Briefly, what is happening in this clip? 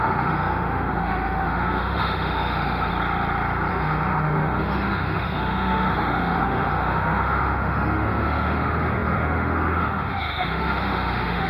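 Go-kart engine running hard, heard from on board, its pitch rising and falling over and over as the throttle opens and closes through the corners.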